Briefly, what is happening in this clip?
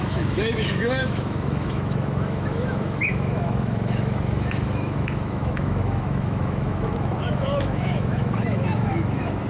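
Distant, indistinct voices of players and spectators calling across an open field over a steady low hum.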